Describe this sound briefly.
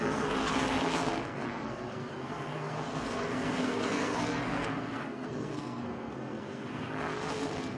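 Several oval-track race car engines running at racing speed around a short oval.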